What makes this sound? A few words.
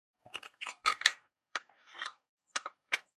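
ceramic tiles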